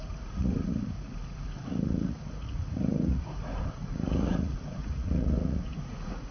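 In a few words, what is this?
cat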